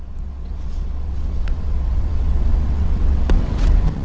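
A steady low hum that grows slightly louder, with a few faint clicks near the middle and end.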